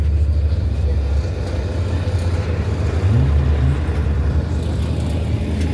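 A small hatchback car's engine running under load as it ploughs through a mud pit, its wheels throwing mud; about halfway through the engine briefly revs up, rising in pitch.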